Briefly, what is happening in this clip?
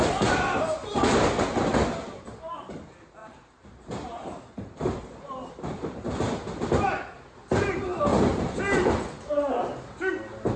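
Bodies hitting a wrestling ring's mat.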